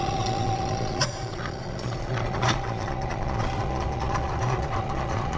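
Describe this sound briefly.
Bench drill press running, its motor humming with a steady whine while the bit cuts 10 mm bolt holes through a steel motorcycle rear sprocket.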